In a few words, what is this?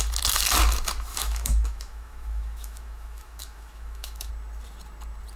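card pack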